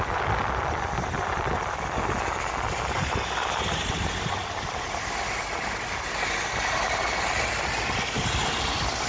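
Road traffic at a junction: cars and a van driving by, a steady wash of engine and tyre noise that swells and fades as vehicles pass.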